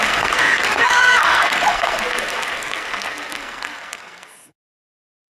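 Live audience applauding and cheering, with a few shouted voices among the clapping. The sound fades away and ends in silence about four and a half seconds in.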